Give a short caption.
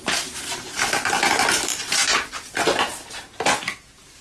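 Cardboard box packaging handled by gloved hands.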